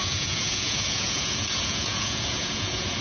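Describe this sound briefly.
Food sizzling on a hot steel teppanyaki griddle, a steady hiss, while metal spatulas scrape and clink against the cooking plate a few times.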